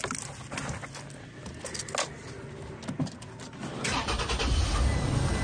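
Movement inside a parked car: a few sharp clicks and knocks, the loudest about one and a half seconds in. Then, about three and a half seconds in, the driver's door opens and a steady low rumble from outside comes in.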